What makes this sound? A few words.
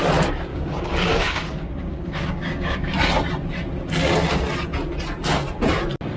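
wood rasping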